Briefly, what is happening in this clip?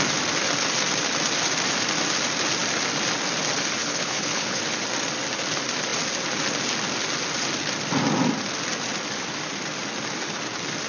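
Heavy rain drumming steadily on a car's roof and windscreen, heard from inside the car, with three brief thuds spread through it.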